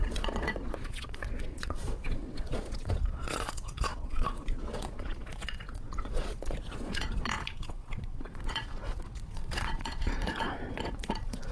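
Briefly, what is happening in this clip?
Close-miked cracking and crunching of a cooked crustacean's shell as its legs and claws are broken apart by hand, mixed with biting and chewing of the meat in dense, irregular crackles.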